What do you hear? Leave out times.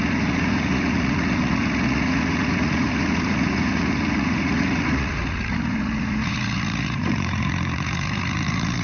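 Yanmar YM3000 tractor's three-cylinder 3T84 diesel running under load while powering a round baler through rice straw.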